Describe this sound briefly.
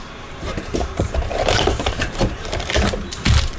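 Handling of a cardboard card box and a foil pack of 2023 Absolute Football cards.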